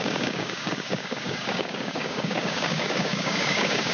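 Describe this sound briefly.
Ducati Multistrada's L-twin engine pulling away from walking pace and running hard up to about 50 mph, with wind buffeting the microphone as speed builds.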